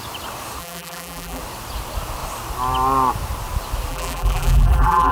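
A cow mooing twice: a short call about two and a half seconds in, then a longer, louder one that rises in pitch and holds steady near the end.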